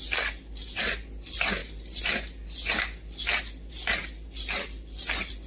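Hand-twisted pepper mill grinding black peppercorns: a gritty crunch with each twist, about two a second.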